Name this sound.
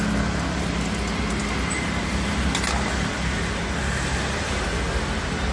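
traffic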